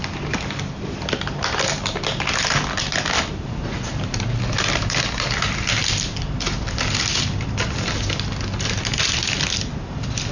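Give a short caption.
Baking parchment paper crinkling in irregular bursts as hands lift a loaf cake out of its tin and fold the paper open.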